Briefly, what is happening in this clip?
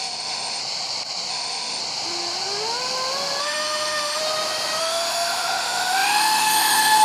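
Twin 5-blade electric ducted fans of a Freewing Su-35 model jet (2600kv motors on 6S) hiss steadily at low throttle.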